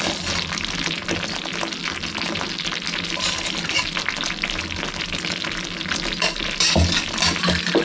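Thick bread halwa of bread, sugar and water bubbling and sputtering as it cooks down in a nonstick kadai, with a lump of ghee melting into it. A few louder knocks near the end as the wooden spatula stirs against the pan.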